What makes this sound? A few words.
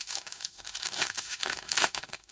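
foil wrapper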